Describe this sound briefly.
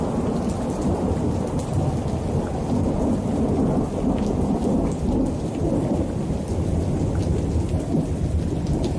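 Steady heavy rain with thunder.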